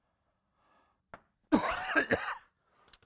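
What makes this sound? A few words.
cough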